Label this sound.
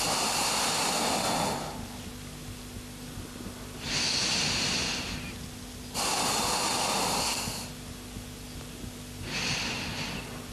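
breathing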